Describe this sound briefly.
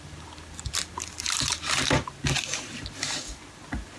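Close-up chewing of a Kit Kat wafer bar, the wafer crunching between the teeth.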